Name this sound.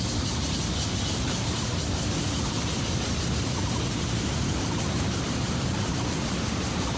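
cicada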